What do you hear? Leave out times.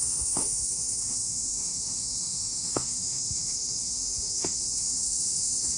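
Loud, steady, high-pitched chorus of insects, with a few faint clicks.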